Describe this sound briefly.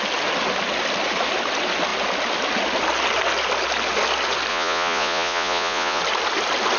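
A stream flowing, a steady rushing of water that holds an even level throughout.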